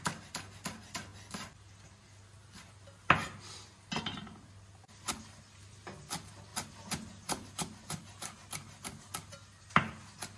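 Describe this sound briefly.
Chef's knife chopping vegetables on a wooden cutting board.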